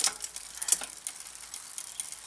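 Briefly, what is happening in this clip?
Bicycle rear freehub ratcheting as the wheel spins freely in the stand.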